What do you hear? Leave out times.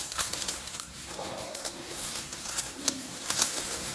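Megaminx being turned fast by hand in a speedsolve: a dense, irregular run of plastic clicks and clacks as its faces are flicked round.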